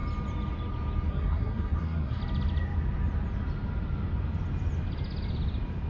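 Birds chirping, with short falling calls and two brief rapid trills, over a steady low rumble and held drone-like tones.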